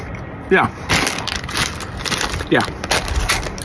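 Plastic bag of jelly beans crinkling and crackling as it is handled and stood up, a dense run of sharp crinkles lasting about two and a half seconds.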